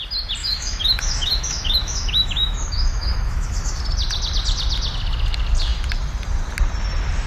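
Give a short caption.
Wild songbirds calling, with three runs of quick descending chirps and softer chatter between them, over a steady low rumble.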